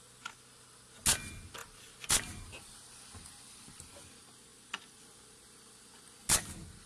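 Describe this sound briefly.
Framing nailer driving nails through a galvanized steel wind-brace strap into 2x4 wall studs.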